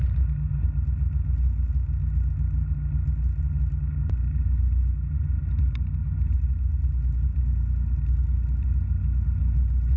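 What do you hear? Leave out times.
Polaris snowmobile engine running steadily as the sled is ridden over snow, a constant low drone.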